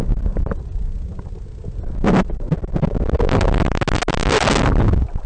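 Seawater sloshing and churning against a camera's waterproof housing as it dips below the surface during wading: loud, heavy low noise with sudden splashy surges, easing off sharply near the end as the camera comes back up out of the water.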